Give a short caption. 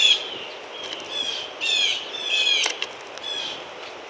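Wild birds chirping.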